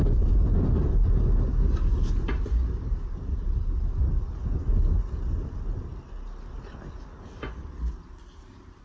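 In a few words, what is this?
lead dressing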